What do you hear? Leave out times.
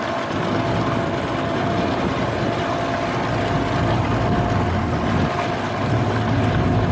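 Duck boat's motor running under way across open water, with steady wind and water rush.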